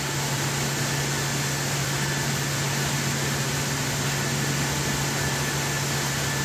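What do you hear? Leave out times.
Rotary vacuum filter in a cane sugar mill running steadily.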